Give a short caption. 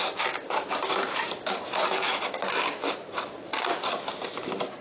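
Small scissors snipping through cardstock in an irregular run of short cuts, with the sheet rustling as it is turned and handled.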